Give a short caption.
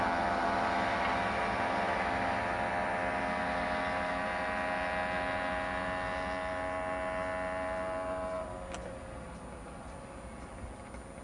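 Moped engine running at full throttle in a countdown race, its note climbing slowly and steadily as speed builds.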